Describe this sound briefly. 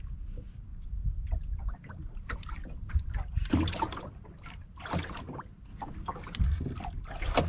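Water lapping and splashing against the hull of a small outrigger fishing boat, coming in uneven bursts, over a low rumble.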